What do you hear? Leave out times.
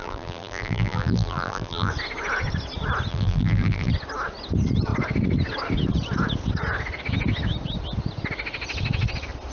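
Birds calling over a wetland.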